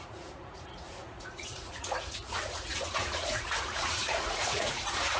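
Bath water sloshing and splashing as a Shiba Inu shifts about in a shallow bathtub. It is faint at first, then irregular splashes grow louder from about two seconds in, and the sound stops abruptly near the end.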